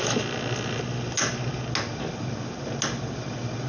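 EGRC solenoid valve's plunger clicking as battery voltage is switched to its coil through jumper leads, four sharp clicks at uneven intervals. The clicking shows the valve is working correctly.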